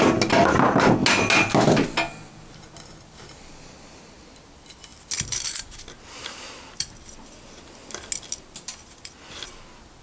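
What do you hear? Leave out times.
A metal blade scraping and prying at the cardboard handle of an old rusty file where it grips the tang.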